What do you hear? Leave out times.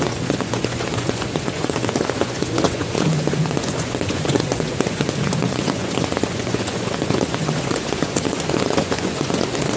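Steady rain falling on lake water and the surrounding foliage, with single close drops tapping sharply here and there.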